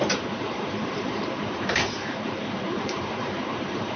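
Steady low hiss in a small kitchen, with one sharp click about halfway through.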